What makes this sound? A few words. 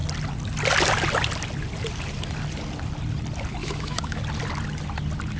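lake waves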